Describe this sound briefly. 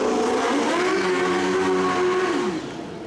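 Pro Street drag motorcycle engine held at high revs during a burnout, its rear tire spinning in smoke.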